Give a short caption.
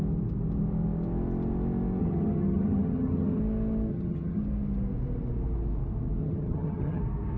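VW Golf 7.5 GTI TCR's turbocharged 2.0-litre four-cylinder engine, heard on board, pulling hard with its note rising steadily.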